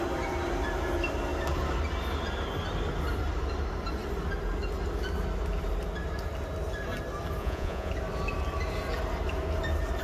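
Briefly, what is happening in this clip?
A deep rumbling drone from the arena sound system under crowd cheering and shouting.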